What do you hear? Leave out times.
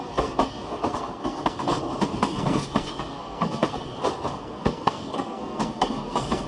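Passenger coach bogie wheels running on jointed rail track at about 100 km/h: a steady rumble of steel wheels on rails, broken by frequent sharp clicks, often in quick groups, as the wheelsets cross the rail joints.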